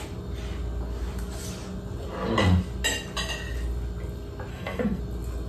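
Forks and plates clinking during a meal: scattered light clinks and knocks of cutlery on dishes, a few of them ringing briefly. There is a louder short sound with a falling pitch near the middle.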